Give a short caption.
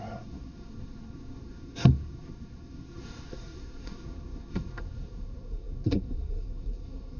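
Cabin sound of a 2015 VW Golf 7 GTE plug-in hybrid on the move: a steady low road and drivetrain hum with a couple of sharp knocks.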